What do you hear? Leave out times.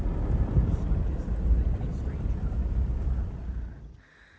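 Wind buffeting the microphone.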